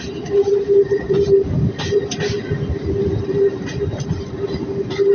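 Passenger train running, heard at an open coach door: a continuous rumble of wheels on rails with a steady hum, and a few sharp clicks about one and a half seconds in.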